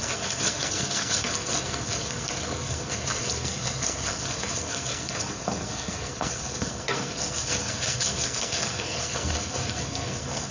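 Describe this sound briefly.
Wooden spatula stirring and scraping a thick milk-powder, milk and ghee mixture around a non-stick kadai, with frequent small scrapes and taps over a soft sizzle. The mixture has cooked down to the stage where it has thickened like mawa (khoya).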